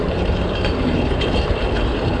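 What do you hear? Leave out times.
Street traffic: a motor vehicle's engine running close by.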